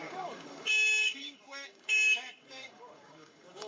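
Two short horn blasts about a second apart, each lasting about a third of a second, loud and buzzy on one steady pitch.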